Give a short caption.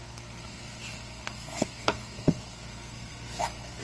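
A deck of oracle cards handled and shuffled by hand.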